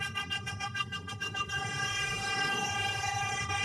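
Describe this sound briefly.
Vehicle horns honking in a protest buzinaço: one horn held in a single long continuous blast, with shorter honks from other horns coming and going, over a fast even pulsing.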